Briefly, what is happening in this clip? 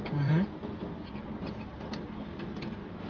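A man chewing a sauced chicken wing: irregular wet clicks and mouth smacks.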